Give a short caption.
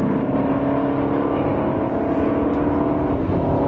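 Dodge Chargers' 5.7-litre Hemi V8 engines at full-throttle drag-strip acceleration, the pitch climbing in repeated rising sweeps as they run through the gears.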